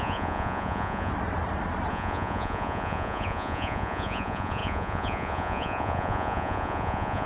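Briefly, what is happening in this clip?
Outdoor field ambience.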